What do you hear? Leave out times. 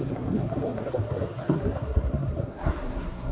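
Water sloshing and gurgling, heard muffled through a camera dipping through the surface and held underwater while snorkeling.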